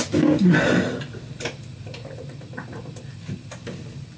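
A short breathy sound at the start and a few soft low sounds, then faint, irregular clicks and light taps of small objects being handled.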